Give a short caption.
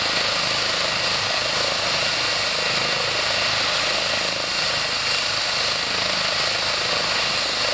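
Eurocopter EC135 twin-engine helicopter running on the ground with its rotors turning: a steady, loud turbine and rotor noise with a high whine.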